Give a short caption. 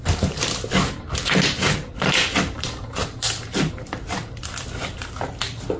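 Clear slime being worked by hand, making irregular crackling clicks and pops, with two busier flurries.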